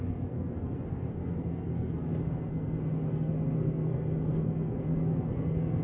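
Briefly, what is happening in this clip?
Pickup truck's engine and road noise heard inside the cab, the truck carrying a slide-in camper up a steep, winding grade.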